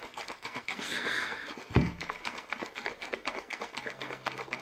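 Protein shaker bottle shaken hard by hand, the protein powder and liquid sloshing and knocking inside in rapid, even strokes, with one heavy thump about two seconds in. A dog moans low in the background near the end.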